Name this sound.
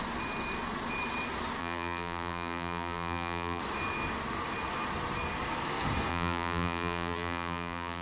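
reversing alarm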